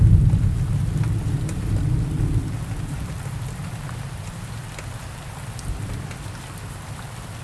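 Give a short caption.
Steady rainfall with two deep rolls of thunder.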